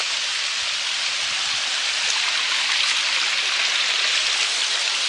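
A small forest stream rushing and splashing over rocks: a steady hiss of running water that drops off near the end.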